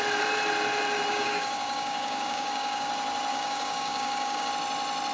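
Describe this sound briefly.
Two electric spinning wheels, an Electric Eel Wheel 4 and an Electric Eel Wheel 5, running together: a steady motor whine and hum made of several tones.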